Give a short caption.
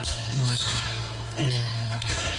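A basketball being dribbled on a hardwood court.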